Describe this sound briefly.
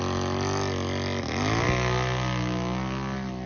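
Mud-racing vehicle's engine revving hard through a mud hole.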